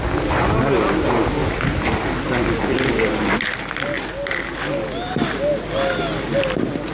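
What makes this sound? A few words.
voices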